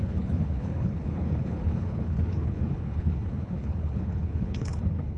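Steady low rumble of a car driving through heavy rain and standing floodwater, heard inside the cabin, with rain and spray hissing on the body and windshield. A brief sharp noise comes near the end.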